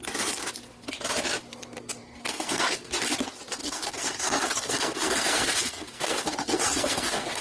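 A replacement A/C compressor being unpacked: packaging rustling and crinkling, with scattered knocks and clicks as it is handled. A denser stretch of rustling comes about halfway through.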